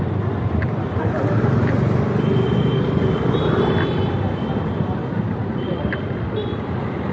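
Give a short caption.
Busy street traffic ambience: engines of passing cars and motorbikes with people's voices in the background.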